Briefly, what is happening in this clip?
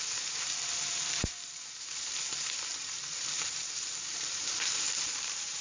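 Shell-on prawns sizzling steadily in hot oil in a frying pan as they are fried until the shells crisp, broken by a few sharp clicks.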